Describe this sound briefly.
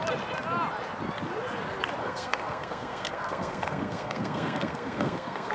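Distant, high-pitched voices of players calling out across an open football field in short shouts.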